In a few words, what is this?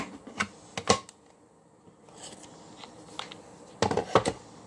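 food processor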